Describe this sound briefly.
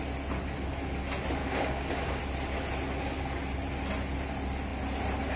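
Coir defibering machine running with husks being fed in: a steady low motor drone overlaid with irregular knocks and rattles from the husks being beaten apart.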